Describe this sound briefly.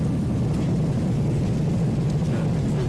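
Steady, loud, deep drone of a jet airliner's cabin in cruise flight: engine and airflow noise, even throughout.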